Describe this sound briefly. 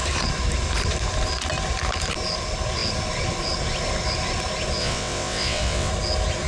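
Woodland ambience.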